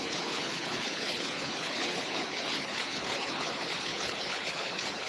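Steady, even noisy din of a sports hall, with no distinct knocks, whistles or voices standing out.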